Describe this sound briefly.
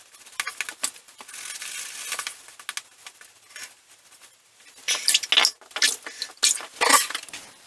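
Simpson Chubby 2 Best Badger shaving brush scrubbing shaving cream into a lather on the face.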